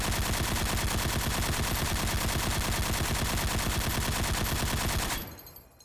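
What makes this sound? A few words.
machine gun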